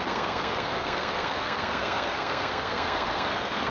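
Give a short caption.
Heavy rain pouring down in a steady, even hiss.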